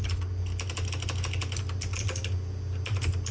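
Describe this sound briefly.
Computer keyboard typing in short runs of keystrokes with pauses between them, over a steady low hum.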